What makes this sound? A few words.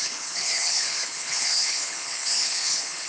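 welding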